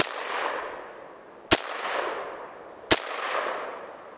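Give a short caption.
SKS semi-automatic rifle (7.62×39 mm) firing two strings of five shots, each shot trailing a long echo.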